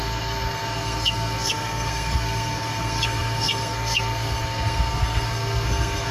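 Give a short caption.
Newly hatched chicks peeping inside an incubator: short, high, falling peeps in small clusters over the incubator's steady hum.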